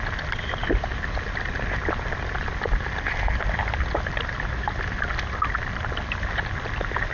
Perunque Creek, Quail Ridge Park, Wentzville, Missouri, USA - Perunque Creek Hydrophone
I dropped a hydrophone into a deep pool in front of a rootwad hoping to record some critters hanging out in the eddy. The hydrophone attracted a lot of fish including one who kept attacking the mic. The fish eventually expressed his displeasure to the intrusion which can be heard at around 54 seconds.
Missouri, United States, 19 June, 09:32